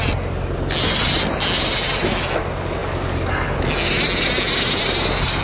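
Fishing reel being cranked in stop-start stretches, its gears whirring, over the steady hum of a boat engine.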